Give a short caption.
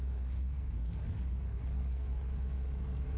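A car's engine running steadily under load, heard from inside the cabin while driving over a rutted dirt track.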